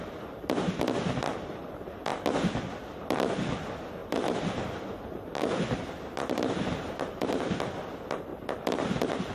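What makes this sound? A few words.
firework cake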